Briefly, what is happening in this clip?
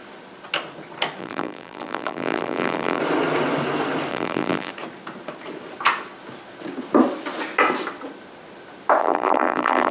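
Metal bolts being set and turned with an Allen key into the particleboard panels of an IKEA KALLAX shelf.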